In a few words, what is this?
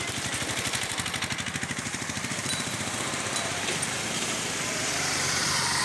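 motorcycle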